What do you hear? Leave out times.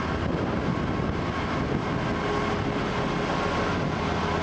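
Diesel multiple unit running in.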